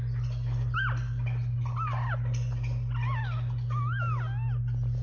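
Newborn Jack Russell Terrier puppies squeaking and whimpering: about six short, high squeaks that rise and fall in pitch, the loudest about a second in, over a steady low hum.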